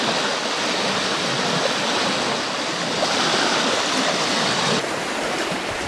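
Small waves washing in over a sandy beach in a steady wash of surf. About four and a half seconds in it turns a little quieter and duller.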